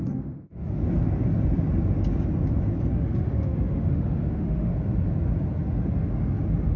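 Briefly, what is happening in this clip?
Steady cabin noise inside a Boeing 737-800 in cruise: the low rushing of engines and airflow heard from a window seat.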